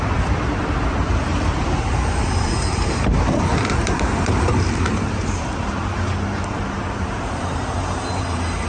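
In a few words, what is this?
van door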